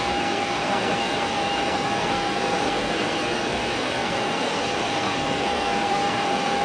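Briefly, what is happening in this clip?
Airliner engines on the runway.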